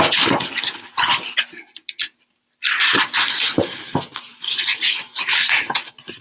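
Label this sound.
book pages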